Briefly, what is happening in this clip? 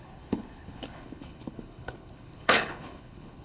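A large metal cooking pot handled on dirt ground: a few light knocks and scrapes.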